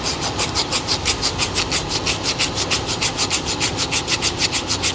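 Sandpaper rubbed back and forth over the ground-down end of a heat exchanger's metal pipe in quick, even strokes, about seven a second. It is taking the sharp edges off the cut end so it won't chew up the inside of the rubber hose.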